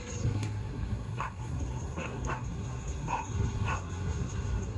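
A dog barking about five times at irregular intervals, over the steady low rumble of the moving train.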